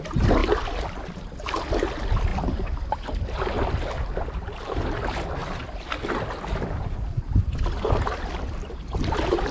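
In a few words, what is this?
canoe paddle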